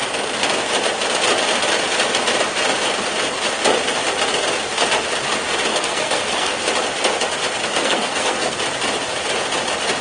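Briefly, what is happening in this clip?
Steady rain falling on a car, heard from inside the cabin: a dense patter with scattered sharper taps of single drops on the roof and windshield.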